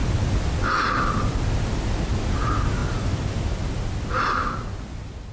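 A man breathing slowly through his mouth while resting, with softer breaths alternating with louder ones that come about a second and four and a half seconds in. A low hum runs underneath, and it all fades out near the end.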